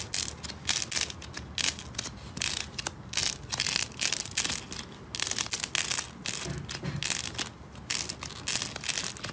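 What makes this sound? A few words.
slime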